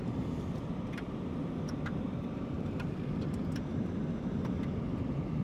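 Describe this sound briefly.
Car driving on a country road, heard from inside the cabin: a steady rumble of tyre and wind noise with scattered small ticks.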